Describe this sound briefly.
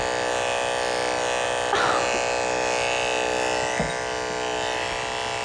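Electric dog grooming clippers running with a steady buzzing hum.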